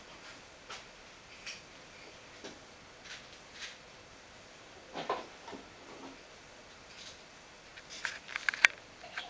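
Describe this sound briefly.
Bichon Frisé puppies playing on a towel over a wooden floor.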